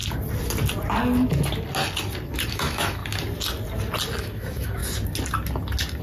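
Close-up eating sounds: chewing and crunching on a spicy chatpate noodle snack, with scattered clicks and scrapes of spoons and forks on the plates. A short low hum from one of the eaters comes about a second in.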